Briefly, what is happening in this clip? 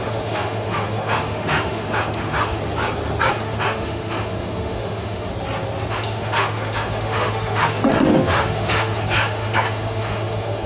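American Staffordshire terrier whining and yipping in short, quick sounds while excited at play.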